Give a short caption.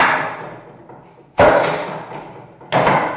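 Wing Chun wooden dummy (muk yan jong) being struck.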